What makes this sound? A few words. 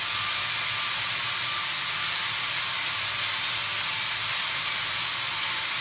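machinery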